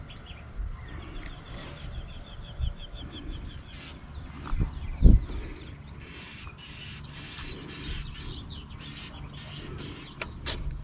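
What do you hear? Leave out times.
Light clicks and knocks of a carburetor and its small parts being fitted onto a leaf blower's engine.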